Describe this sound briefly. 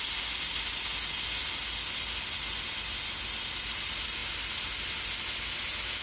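A cheap tambourine's jingles, picked up by a laptop mic and fed through the Airwindows Galactic2 reverb set to long sustain, build into a bright, high-pitched shimmering wash. It swells in several steps.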